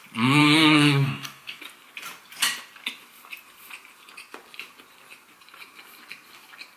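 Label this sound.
person eating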